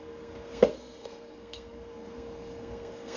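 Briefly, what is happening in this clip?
Handling noise.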